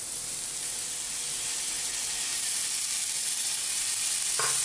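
Hot oil sizzling steadily in a frying pan as a heap of shredded raw ash gourd is tipped in over fried potato pieces, the wet vegetable hissing in the oil.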